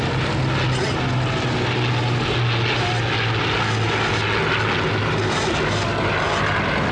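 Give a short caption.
Rolls-Royce Merlin piston-engined warbird flying past in display: a loud, steady propeller-engine drone whose pitch sinks slowly as it goes by.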